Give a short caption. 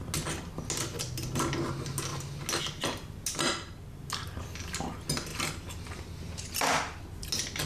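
Metal fork and spoon clinking and scraping against a plate of clams in their shells as spaghetti is twirled and eaten, in irregular clicks and clatters.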